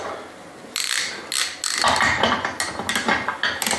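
Ratcheting torque wrench clicking in quick runs of strokes as the oil pan's drain plug is tightened into a freshly fitted Helicoil thread insert. The clicking starts about a second in and comes in several short bursts.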